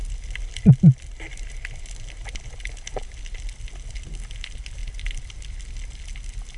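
Underwater ambience picked up by a diver's camera: a low steady rumble with faint scattered crackling ticks, broken about half a second in by two quick low thuds in a row.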